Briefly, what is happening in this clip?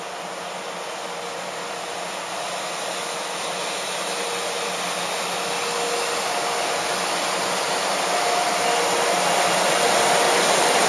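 JR Freight EF64 1000-series DC electric locomotive moving slowly past at close range.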